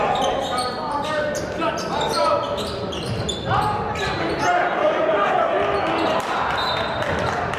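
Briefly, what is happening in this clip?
Basketball game in play in an echoing gymnasium: a basketball bouncing on the hardwood court, with crowd and player voices talking and calling out throughout.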